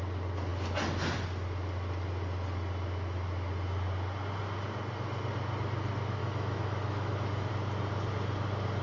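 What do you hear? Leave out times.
Diesel train engine running loud and steady.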